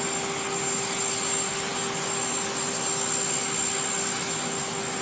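Jet aircraft noise on an airfield apron: a steady rush with a constant low hum and a thin high whine that do not change.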